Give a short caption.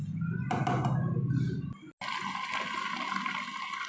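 A slotted steel spoon stirring vermicelli in a stainless steel pot of boiling liquid, scraping and clinking against the metal.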